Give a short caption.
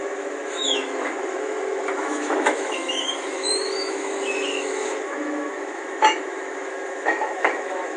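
Borewell drilling rig running with a steady mechanical drone, broken by several sharp metallic knocks.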